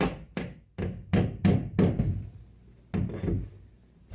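Hammer tapping a small wire brad nail into drywall to probe for the wood stud behind it: a run of light, sharp taps about three a second that stops about two seconds in, followed by a few softer knocks.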